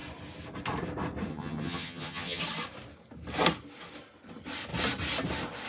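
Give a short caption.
Water running from a tap into a sink, steady.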